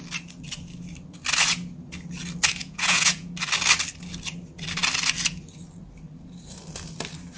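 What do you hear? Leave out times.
Block of dried baking soda being crushed in the hands and broken with a knife: a dense run of crisp crunching and crumbling.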